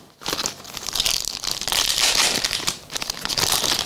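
Foil wrapper of a 2024 Elite football card pack being torn open and crinkled: a run of crackling rustles, loudest around the middle.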